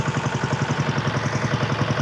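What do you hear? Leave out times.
Engine of a homemade motorcycle-based crop-sprayer rig running steadily with a rapid, even beat, driving a piston spray pump by V-belt.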